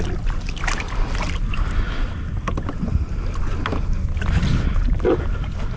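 Water splashing and sloshing against a kayak hull, with wind rumbling on the microphone and scattered sharp clicks and knocks.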